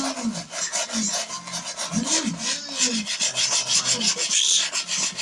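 A cloth rubbing black shoe polish into a leather shoe in quick, regular back-and-forth strokes, a dry scratchy swishing. One stroke about four and a half seconds in is briefly louder and hissier.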